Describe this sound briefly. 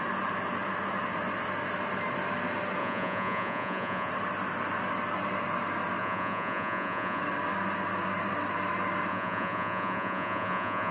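Steady hiss of compressed air blowing through a small homemade oscillating-cylinder engine model as it runs on air.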